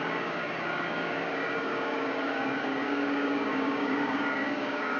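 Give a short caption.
Small metal lathe running steadily with a whine from its motor and gears.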